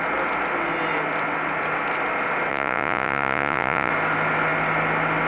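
Steady drone of a vehicle's engine and road noise inside the cab, picked up by a dashcam, with a constant low hum and an even hiss and no sudden events.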